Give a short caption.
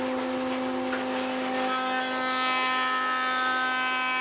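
Thickness planer running steadily with a low hum.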